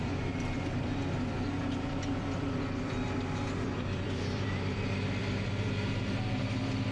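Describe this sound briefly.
Tractor's diesel engine running steadily under load while pulling a seedbed cultivator, heard from inside the cab over a constant mechanical rattle.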